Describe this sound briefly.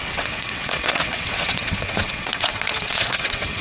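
Campfire embers under a foil packet of Arctic char, giving a steady hiss with a few soft crackles.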